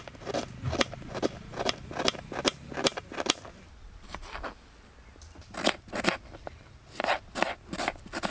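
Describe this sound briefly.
Kitchen knife chopping an onion on a plastic cutting board.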